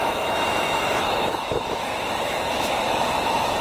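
Wagner electric heat gun running steadily, a rush of blown air with a thin high whine over it.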